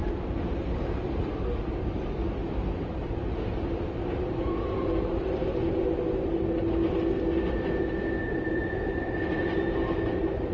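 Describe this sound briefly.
Reading and Northern freight cars rolling past on a curve.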